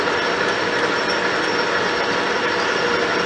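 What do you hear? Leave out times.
Lathe drilling a 7/16-inch hole in a spinning metal part: the spindle and drill cutting steadily under flood coolant, a constant machine noise with a steady whine.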